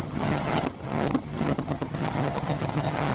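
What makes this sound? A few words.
fireworks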